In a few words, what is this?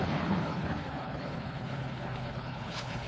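excavator engine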